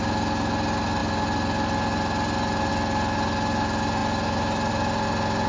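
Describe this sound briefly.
Hotpoint WMFUG 942 washing machine running with a steady, even hum.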